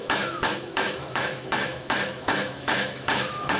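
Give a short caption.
Club hammer striking the new top steering-head bearing cone (race) of a motorcycle, driving it down into the headstock.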